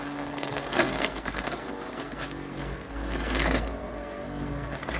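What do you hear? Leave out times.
Landxcape 790 robotic lawn mower working through wet fallen leaves and weeds: crinkling and crackling of leaves with scattered clicks.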